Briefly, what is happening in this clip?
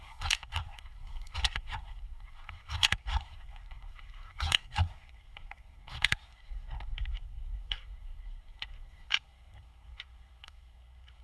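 Irregular sharp clicks and light taps of hand tools being worked at a steel anchor rod set in a hole drilled in a granite plinth stone: a level knocking against the rod and an adhesive gun being handled.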